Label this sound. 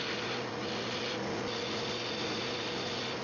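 metal lathe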